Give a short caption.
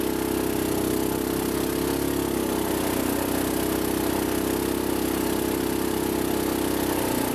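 Sport quad ATV engine running at a steady, low speed as the quad rolls along, its pitch holding nearly level with only slight rises and dips.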